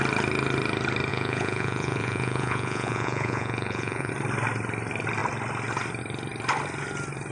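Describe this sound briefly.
A person wading through a shallow muddy canal, water splashing and sloshing around the legs, fading as he climbs out onto the bank.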